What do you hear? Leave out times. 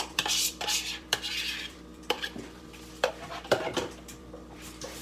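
A spoon scraping and tapping sauce out of a bowl.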